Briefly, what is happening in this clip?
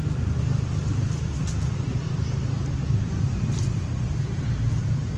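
Steady low background rumble, with a few faint short clicks scattered through it.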